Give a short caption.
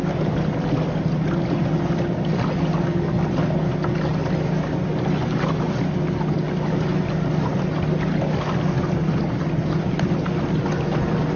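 Motorboat engine running steadily at cruising speed as a low, even drone, over a constant rush of water and wind.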